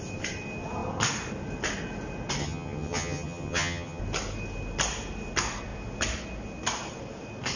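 Footsteps on a hard indoor floor: about a dozen evenly paced steps, a little under two a second.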